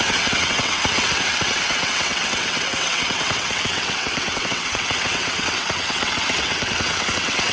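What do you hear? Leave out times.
Fireworks barrage fired in quick succession: a dense, continuous crackle of launches and small bursts.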